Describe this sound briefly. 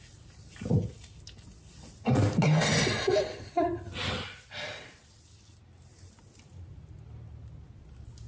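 Water poured from a jug over a head of wet hair, splashing and dripping into a stainless-steel kitchen sink.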